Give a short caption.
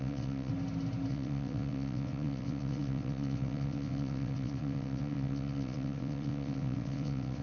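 Steady low mechanical hum with a few constant tones, unchanging throughout.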